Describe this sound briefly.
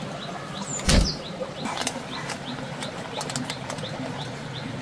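Hammer driving nails through bamboo poles into a wooden log: two single blows.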